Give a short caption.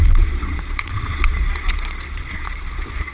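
Wind buffeting the microphone of a camera on a sailboat under way, coming in low rumbling gusts over a steady hiss of wind and water.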